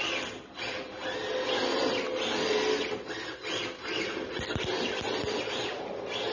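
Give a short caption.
Small electric RC drift car (MST RMX 2.0 chassis) driving hard: its motor and gears whine in repeated surges as the throttle is blipped, and its tyres scrub as it slides on a tile floor.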